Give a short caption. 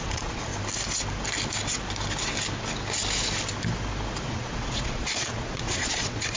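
Folded origami paper crinkling and rustling in the fingers as it is creased and shaped, in faint, irregular short crackles.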